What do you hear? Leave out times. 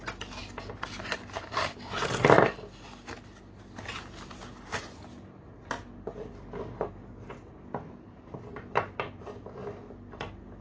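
Handling noise from a cardboard box and its packaging being opened.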